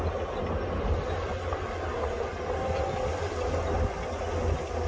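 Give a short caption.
Heavy diesel earthmoving machinery running.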